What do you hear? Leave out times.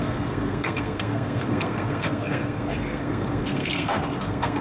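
Scattered clinks and knocks of dishes and utensils.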